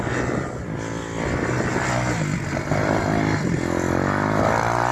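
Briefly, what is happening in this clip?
Small youth ATV's engine running as it rides over sand, growing louder and rising and falling in pitch with the throttle.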